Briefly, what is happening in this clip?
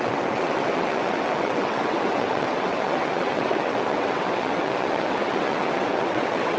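Fast, shallow river water rushing over rocks in a whitewater riffle: a steady, unbroken rush.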